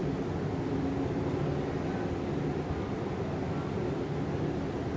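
Steady, even background noise of an indoor swimming-pool hall: a constant hiss with a low hum underneath, like ventilation or water circulation.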